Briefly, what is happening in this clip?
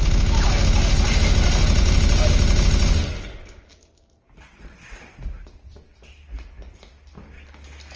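Bursts of rapid automatic gunfire.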